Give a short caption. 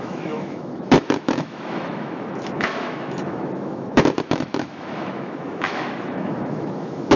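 Fireworks display: a rapid, irregular series of sharp bangs from bursting shells over a steady crackling rumble.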